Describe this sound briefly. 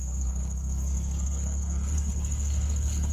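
Crickets chirring in a steady, continuous high trill.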